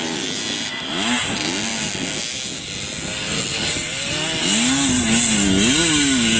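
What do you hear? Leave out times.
Classic off-road motorcycle engines revving up and down on a dirt course, the pitch rising and falling with the throttle.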